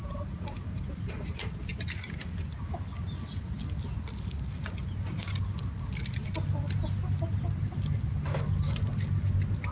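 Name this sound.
chicken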